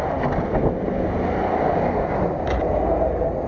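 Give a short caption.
Steady motor noise mixed with wind rushing over the microphone, with a few faint clicks.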